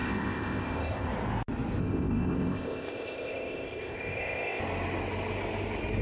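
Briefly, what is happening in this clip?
Street traffic with an electric trolley bus driving off through an intersection. After a sudden cut, another trolley bus pulls in close.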